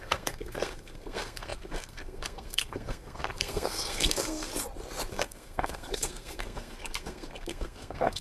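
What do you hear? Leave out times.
Close-miked eating.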